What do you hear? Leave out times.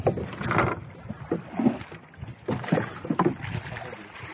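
Irregular knocks and thumps on a wooden outrigger fishing boat as fishermen pull a catch in over the side.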